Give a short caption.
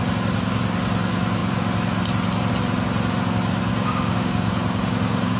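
A steady mechanical hum from a running motor, an even low drone that holds without change.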